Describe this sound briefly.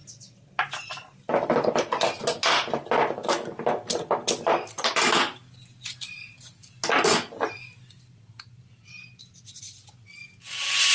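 A few light clicks and knocks.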